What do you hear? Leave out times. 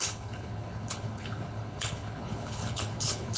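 Close-miked eating sounds: irregular soft wet mouth clicks and lip smacks, about a dozen, as a man chews and licks his fingers. A faint steady low hum runs underneath.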